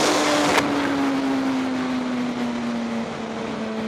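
Suzuki GSX-R sportbike's inline-four engine heard from the rider's helmet camera, its note sliding slowly down in pitch as the bike slows, then holding steady. Heavy wind rush drops away sharply about a second in.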